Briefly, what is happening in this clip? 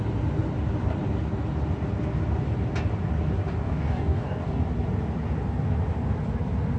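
Arcoaire gas furnace running: a steady low rumble, with three faint clicks along the way.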